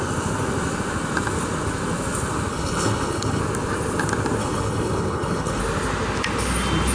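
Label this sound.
traffic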